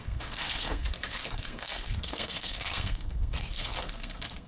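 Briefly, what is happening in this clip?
Wrappers of Panini Contenders basketball card packs crinkling and crackling in irregular bursts as gloved hands open them and handle the cards.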